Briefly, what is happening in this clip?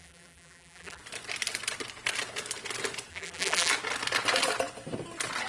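A piping bag being filled with whipped soap frosting.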